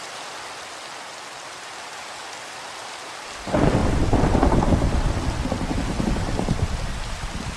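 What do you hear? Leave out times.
Rain falling steadily with thunder.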